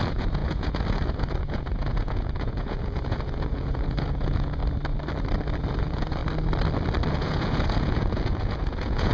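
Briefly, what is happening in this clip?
A motorcycle engine running under way, its note rising and falling with the throttle through the bends, under heavy wind noise buffeting the microphone.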